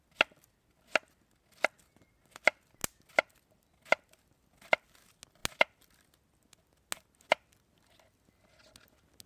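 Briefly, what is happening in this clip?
Sharp knocks or taps: a few scattered strikes.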